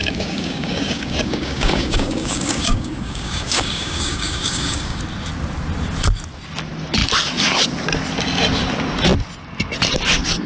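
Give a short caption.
A Nomad RootSlayer digging shovel cutting a plug in lawn soil and roots, picked up through the camera mounted on the shovel. A dozen or so sharp jabs of the blade come at uneven intervals, with scraping and crunching of soil and leaves between them.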